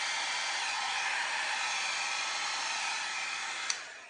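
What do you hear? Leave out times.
Hair dryer running steadily, blowing wet acrylic paint across a canvas in a Dutch pour.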